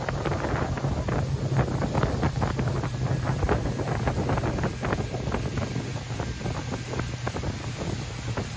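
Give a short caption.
Heavy wind buffeting the microphone in an open aluminium fishing boat under way.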